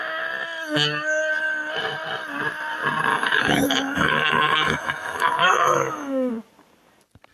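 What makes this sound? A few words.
human voice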